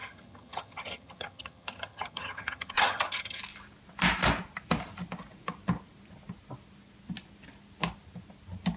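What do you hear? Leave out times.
Hard plastic clicks, knocks and rattles as the white plastic housing of a Pisector alarm panel is handled and its halves are pressed together.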